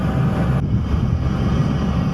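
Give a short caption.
Steady loud drone of a firefighting aircraft's engines and rushing air, heard on board during a water drop.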